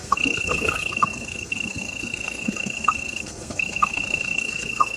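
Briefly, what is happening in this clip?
Outdoor chorus of calling insects and frogs.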